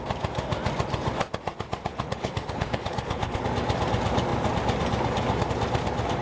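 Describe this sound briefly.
Vintage tractor engine running with a steady, even beat of separate strokes.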